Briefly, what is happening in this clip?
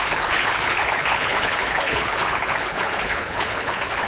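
Audience applauding.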